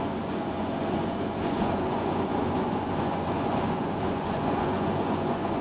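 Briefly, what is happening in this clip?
Scania L94UB Wright Solar single-deck bus heard from inside the saloon while under way: its rear-mounted diesel engine running steadily under road and body noise, with a steady whine over the rumble.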